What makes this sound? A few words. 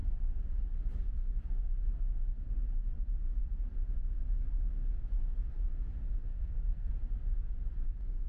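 ship engine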